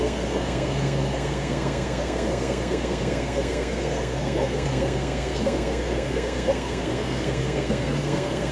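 Aquarium water bubbling and trickling steadily from the tank's aeration, with a low hum underneath.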